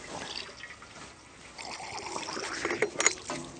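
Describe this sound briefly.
Water trickling faintly as it runs into the diesel engine's cooling system.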